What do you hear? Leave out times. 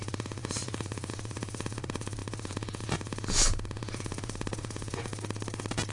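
Steady low electrical hum with a faint buzz, and a few soft, brief noises.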